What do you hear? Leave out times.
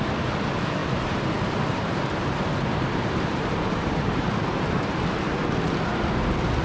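Floodwater rushing steadily, a constant loud hiss of flowing water with no breaks.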